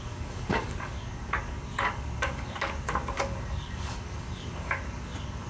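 Metal bolts clinking and tapping against the tractor's housing as they are picked up and threaded in by hand: about eight sharp metallic clicks, scattered and irregular.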